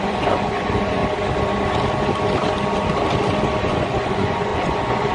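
A steady machine hum in the background, with light handling noises as fridge wiring is tied up by hand, and a sharp click near the end.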